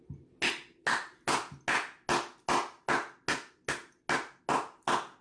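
One person clapping their hands in a steady rhythm, about a dozen claps at roughly two and a half a second. A man's voice comes in near the end.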